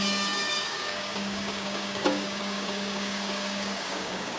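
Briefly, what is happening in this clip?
CNC double-end tenoning machine running with a steady hum while its cutter heads machine round tenons on the ends of curved wooden chair back supports.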